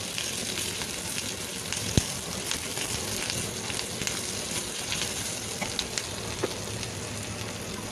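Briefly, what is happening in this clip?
Onions, tomato, dried red chillies, garlic and watermelon seeds frying in hot oil in a pan, a steady sizzle.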